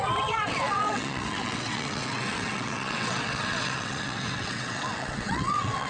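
Spectators shouting encouragement to passing cross-country runners in the first second and again near the end. Between the shouts there is a steady low hum with wind noise on the microphone.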